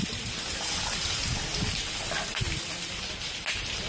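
Wind buffeting the microphone over a small open fire of leaves and sticks burning under a pot of roasting cashew nuts, with a steady hiss. Two sharp pops, about a second apart, stand out near the end.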